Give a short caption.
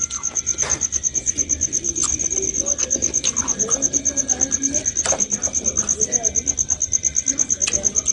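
Crickets trilling steadily on one high pulsing note, with occasional light clicks and taps from eating by hand off steel plates.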